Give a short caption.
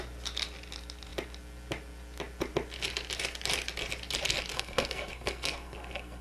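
Fingers twisting the bare stranded copper ends of a cable together.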